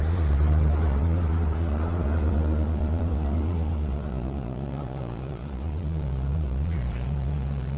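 Sport-fishing boat's engines droning steadily as it passes close by and heads away, with water rushing in its wake; loudest about half a second in, then slowly fading.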